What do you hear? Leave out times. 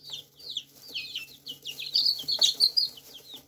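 A brood of young chickens peeping almost nonstop, many short, high, falling cheeps overlapping, louder in spells. Faint ticks of pecking and scratching in the hay, over a steady low hum.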